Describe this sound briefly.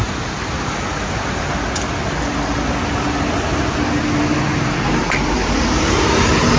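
A low hum.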